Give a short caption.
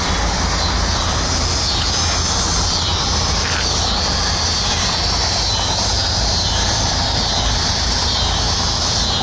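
Steady outdoor ambience: a chorus of insects chirping high and continuously over a constant low rumble.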